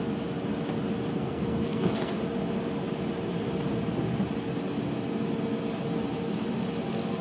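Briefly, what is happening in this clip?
Cabin noise of a CRJ-200ER during takeoff and initial climb.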